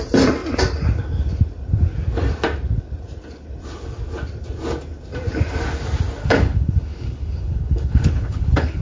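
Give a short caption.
Kitchen utensils being handled: metal tongs and a copper mesh crisper tray clinking and knocking against a steel bowl and a glass stovetop. The knocks are sharp and irregularly spaced, with a low rumble underneath.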